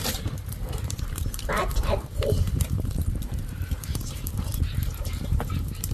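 Small fire of dry leaves and twigs crackling, with irregular sharp pops over a low rumble. A voice is heard briefly about one and a half seconds in.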